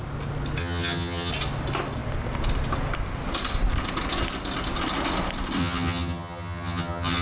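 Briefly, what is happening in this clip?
Metal parts, tools and chains being handled: irregular clinks, clanks and knocks over a steady low hum.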